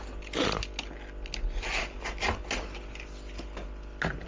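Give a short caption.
Corrugated cardboard being cut and the pieces handled and pushed into place: faint scattered snips, scrapes and rustles.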